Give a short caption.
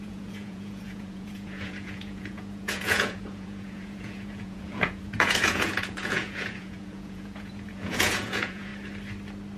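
Metal spoon scraping and stirring sugar-coated cherry plums in a plastic bowl, in five short bursts of gritty scraping and clatter, over a steady low hum.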